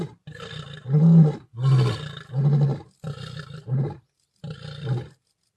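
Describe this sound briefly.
Male lion roaring.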